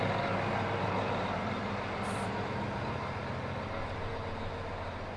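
Case IH STX450 Quadtrac tractor's diesel engine idling steadily while it warms up.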